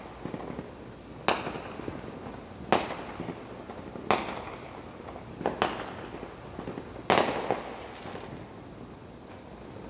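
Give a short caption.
Fireworks going off.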